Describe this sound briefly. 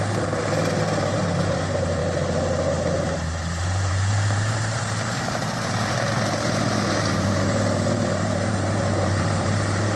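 Tracked horizontal wood grinder working under load as an excavator feeds it wood, heard as a loud, steady diesel engine drone under a constant noise of wood being ground and chips being thrown.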